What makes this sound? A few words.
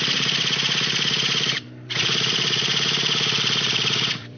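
engine starter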